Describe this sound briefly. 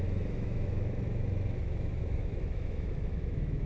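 Kawasaki Z650's parallel-twin engine running while riding in traffic.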